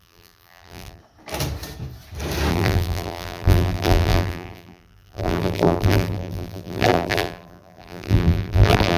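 Heavy steel motor armature being turned and shifted on a wooden workbench by its shaft: irregular scraping and clunking in several runs, starting about a second in, with a few short metallic clinks from its copper winding bars.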